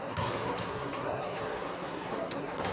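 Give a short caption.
Murmur of voices in a sports hall during a stoppage in play.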